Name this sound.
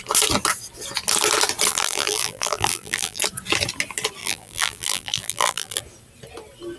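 candy wrapper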